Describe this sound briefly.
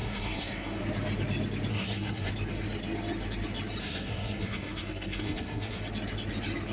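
Engine of a Mertz 3250 floater idling steadily, heard from inside its cab.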